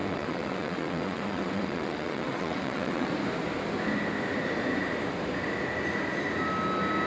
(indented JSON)
{
  "title": "Taipei, Taiwan - In the MRT platforms",
  "date": "2012-10-31 21:24:00",
  "latitude": "25.12",
  "longitude": "121.51",
  "altitude": "13",
  "timezone": "Asia/Taipei"
}